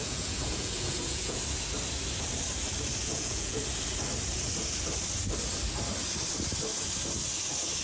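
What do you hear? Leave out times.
NSW AD60 class Garratt steam locomotive 6029 drawing in along the platform: the hiss of steam and a low rumble grow louder as it nears.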